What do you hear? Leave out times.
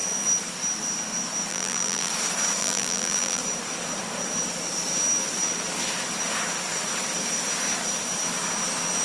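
A military helicopter's turboshaft engines and rotor running close by. A steady high turbine whine sits over the broad, even rush of the rotor and engine, swelling slightly now and then.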